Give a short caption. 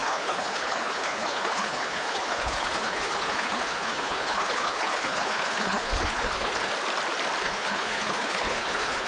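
Shallow river water rushing over a stony riffle.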